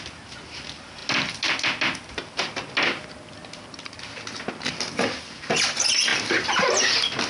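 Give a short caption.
Plastic casing of a split air-conditioner indoor unit being handled: clusters of light clicks, taps and rattles as it is gripped and pressed.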